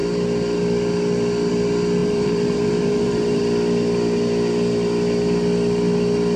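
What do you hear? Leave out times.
Induction motor running as a capacitor-excited alternator, spun by its prime mover: a steady machine hum with a fixed higher whine above it.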